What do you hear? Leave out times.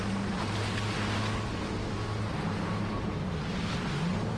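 Jet ski engine running on the water, its pitch dipping and recovering a couple of times, with wind buffeting the microphone and water rushing past.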